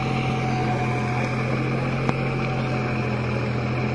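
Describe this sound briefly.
Diesel engine of a Deutz-Fahr Agrolux 50 4WD tractor running steadily as the tractor works through deep paddy-field mud.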